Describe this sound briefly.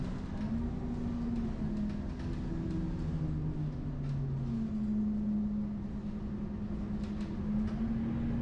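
Scania K230UB bus's 8.9-litre DC9 five-cylinder diesel engine, heard from inside the passenger cabin, working through the gears of its ZF Ecomat 6HP502C automatic gearbox. The engine note drops and rises several times as the gearbox changes gear.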